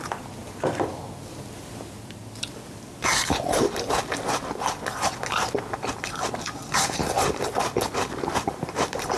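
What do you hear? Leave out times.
A person biting and chewing ice cubes, close to the microphone. A few single cracks come first.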